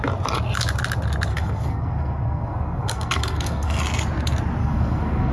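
Carburetor cover being unfastened and taken off a Husqvarna 360BT backpack leaf blower: scattered sharp clicks and clatter in two bunches, over a steady low hum.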